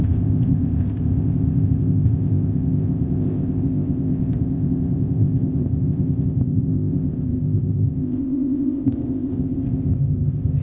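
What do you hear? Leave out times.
Airbus A350-900 cabin noise while taxiing: the steady rumble of its Rolls-Royce Trent XWB engines at taxi power, heard from inside the cabin, with a low droning hum that shifts in pitch a few times.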